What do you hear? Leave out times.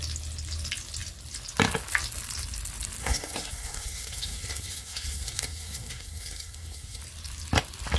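Chicken pieces deep-frying in hot oil in a metal karahi, a dense, steady sizzle, while tongs lift them out.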